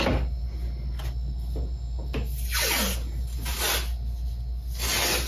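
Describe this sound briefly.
Green FrogTape painter's tape being pulled off its roll in several raspy, zipping pulls, one falling in pitch.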